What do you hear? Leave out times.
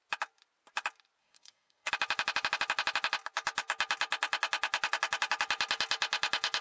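Rubber mallet tapping walnut bow-tie keys home into glued recesses in a wooden slab.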